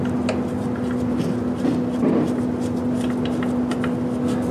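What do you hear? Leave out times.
Light clicks and clatters of hands handling and fitting the top cover back in place over the fuel filter.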